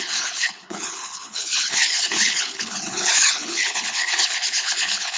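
Wire whisk stirring and scraping milk powder into milk in a nonstick frying pan: a steady run of quick scratchy rubbing strokes, with a brief pause about half a second in.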